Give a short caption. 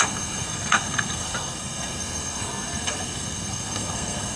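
A few sharp metallic clicks from a ratchet slowly turning a gear puller's centre bolt against an engine's fiber timing gear: faint scattered ticks.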